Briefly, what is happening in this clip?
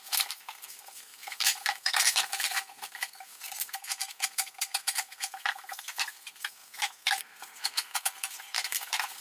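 Lengths of 2x4 lumber handled and set down on a workbench: a string of scattered knocks and clatters.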